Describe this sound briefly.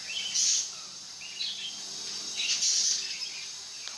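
Small birds chirping over and over.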